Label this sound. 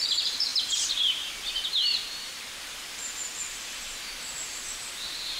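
birds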